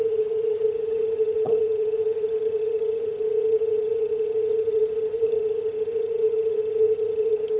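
Steady single test tone from a speed calibration tape playing on a Sansui SC3300 cassette deck, its pitch held even. The deck is now running at close to the correct tape speed after its motor speed adjustment. A faint tick comes about one and a half seconds in.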